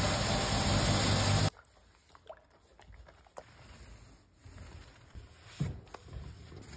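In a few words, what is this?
paint roller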